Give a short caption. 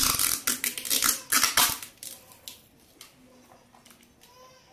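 Black adhesive tape being pulled off its roll in two loud crackling, rasping tears as it is wrapped around a pyro tube.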